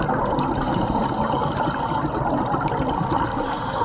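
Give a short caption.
Scuba diver breathing through a regulator underwater.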